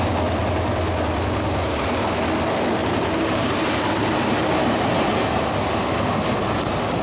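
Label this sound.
diesel locomotive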